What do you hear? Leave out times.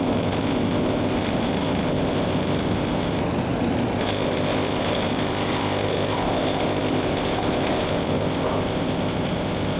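Steady low engine drone over city street noise, slowly fading.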